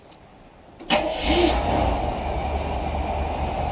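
Barn-find Chevrolet Impala's engine firing up about a second in, with a sudden jump in level, then running steadily with a low rumble.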